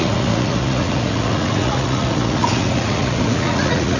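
Steady low hum of running aquarium pumps and filtration equipment, even and unchanging.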